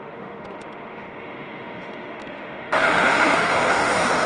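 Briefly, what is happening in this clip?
Jet aircraft engine noise.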